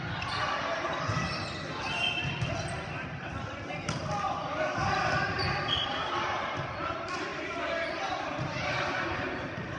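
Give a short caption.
Players' voices talking and calling out in an echoing gymnasium, with a ball bouncing on the hardwood court.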